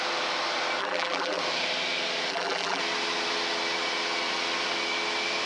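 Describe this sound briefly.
Steady cruise drone of a 1978 Cessna 172N's four-cylinder engine and propeller, heard through the headset intercom line with a constant hiss.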